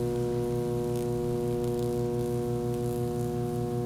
Soundscapes > Other
Acoustic Emission from a 500 kV Reactor Bank - Power Substation
Acoustic Emissions from Reactor Bank in a Power Substation (500 kV - 60 Hz). With low noise of Corona Discharge. - Recording date: May 13, 2025 - 15:30. - Recorder: Zoom, model H1N - Barreiras, State of Bahia, Brazil Citation: ARAUJO, R. L., Reactor Bank in a 500 kV Power Substation. Barreiras, Brazil.
Acoustic, Corona, Discharge, Electric, Power, Reactor